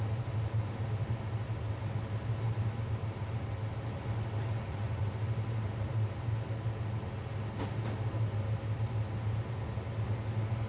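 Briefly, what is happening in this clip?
Steady low mechanical hum of commercial kitchen equipment.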